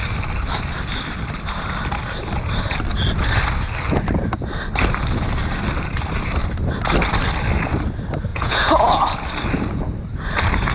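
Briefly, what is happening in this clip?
Mountain bike riding fast down a loose gravel trail: wind buffets the bike-mounted or helmet microphone, and the tyres run over stones while the bike rattles and knocks over the bumps.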